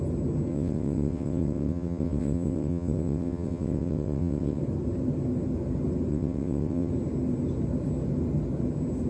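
Steady low drone with a steady hum inside the cabin of a McDonnell Douglas MD-83 as it is pushed back from the gate, with a faint thin high whine above it.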